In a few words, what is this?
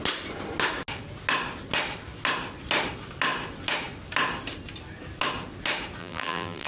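hammer on anvil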